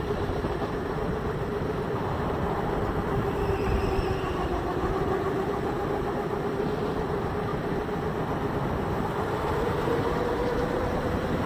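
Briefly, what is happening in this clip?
Electric go-kart heard from the driver's seat at speed: a steady motor whine over loud rushing wind and tyre noise.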